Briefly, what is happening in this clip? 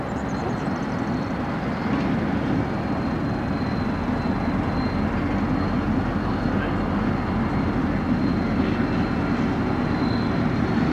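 A grain train hauled by G class and 81 class diesel-electric locomotives approaching, its rumble growing steadily louder as it draws near.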